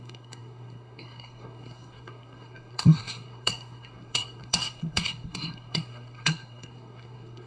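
A spoon clinking and scraping against a bowl of stew in a quick series of about a dozen sharp clicks starting about three seconds in, the first the loudest, over a low steady hum.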